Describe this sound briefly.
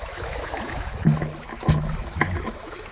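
Water rushing and lapping against a small boat as it moves steadily across a lake, with a low rumble underneath.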